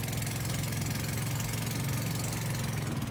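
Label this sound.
boat engine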